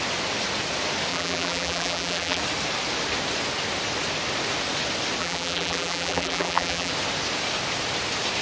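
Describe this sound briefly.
Heavy rain pouring steadily, a dense, even hiss with no thunder.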